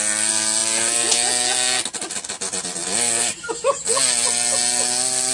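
A boy imitating a small 50 cc motorbike (a Zanella 50) with his mouth: a steady buzzing held note, broken about one and a half seconds in by a rapid rattle, then a few quick revving blips and another long held note.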